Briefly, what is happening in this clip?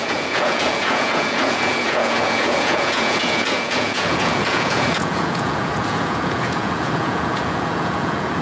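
Metal wire doors of kennel crates clanking and rattling as they are worked open.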